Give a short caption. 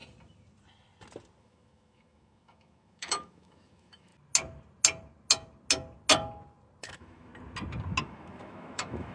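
Runs of sharp metallic clicks and clinks as a 17mm wrench is worked on a front suspension nut.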